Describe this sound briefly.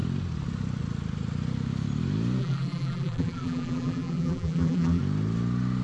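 Motorcycle engines revving as the group rolls at low speed.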